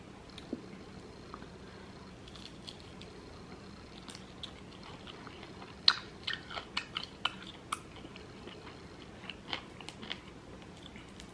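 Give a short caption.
Close-miked eating of lemon pepper chicken wings: chewing and biting.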